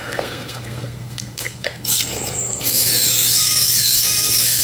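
A few light clicks, then from about two seconds in a small cordless electric screwdriver runs with a steady whine whose pitch wavers up and down as it turns screws in a robot vacuum's plastic wheel-motor housing.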